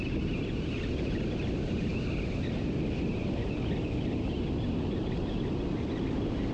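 Steady wind buffeting the microphone over the rush of surf breaking on the beach.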